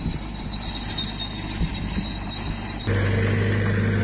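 Tracked excavator working across the site: a low engine rumble with a few soft knocks. About three seconds in, a steady low hum starts suddenly and is louder than the rumble.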